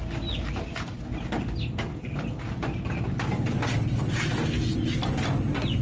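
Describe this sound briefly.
Light clicks and rattles of hands handling the plastic housing, wiring and connectors behind a motorcycle's handlebars while a flasher relay and hazard switch are fitted.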